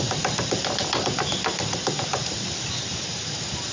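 Small onions being cut against a curved floor-mounted kitchen blade: quick sharp clicks, about five a second, stopping about two and a half seconds in. A steady hiss runs underneath.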